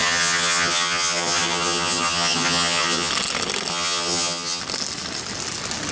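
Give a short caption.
Dorfan No. 51 toy electric locomotive running along tinplate track, a steady mechanical running noise of motor, gears and wheels on the rails.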